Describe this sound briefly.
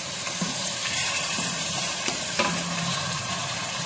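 Sliced onions frying in oil in an aluminium pot, sizzling steadily, with freshly added chopped tomatoes and green chillies stirred in with a wooden spatula. A few light knocks of the spatula against the pot.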